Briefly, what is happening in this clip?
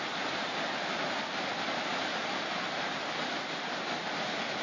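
Steady, loud rushing of whitewater churning through a river's standing surf wave.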